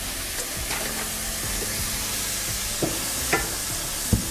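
Chopped celery, carrots and onion sautéing in butter in a pan, a steady sizzle. In the last two seconds come three light knocks as a glass mixing bowl is tipped and tapped to empty the dough.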